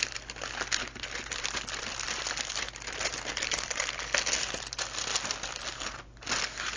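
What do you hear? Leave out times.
Plastic zip-top bag crinkling as its zipper is pressed shut and the bag is folded and handled.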